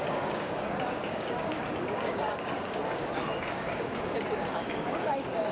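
Steady babble of many indistinct voices talking at once in a large, echoing hall.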